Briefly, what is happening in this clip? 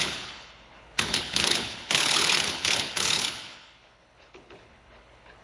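Cordless drill/driver run in a string of short bursts, backing out the Torx bolts that hold the Jeep Wrangler JK's windshield bracket.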